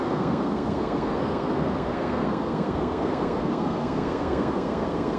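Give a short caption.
Pacific Ocean surf: a steady, even wash of breaking waves with no single crash standing out.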